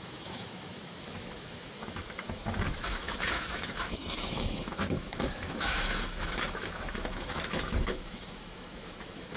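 A bunch of keys jangling and clicking in irregular bursts as keys are tried in a door lock.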